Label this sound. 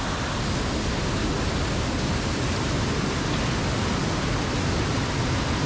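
waterfall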